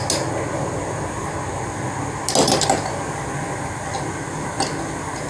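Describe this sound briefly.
Irregular light clicks and clatters of small hard objects being handled on a desk, some in quick clusters, over a faint steady hiss.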